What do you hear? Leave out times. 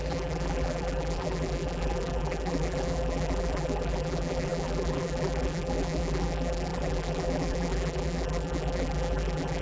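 Steady low hum with an even hiss of running water: aquarium pumps and filtration running in a fishroom.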